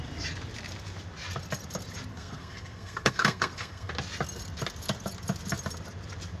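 Irregular light metallic clinks and jingles from metal bangles and rings on the wrists, mixed with a plastic jar tapping and scraping against a plaster wall.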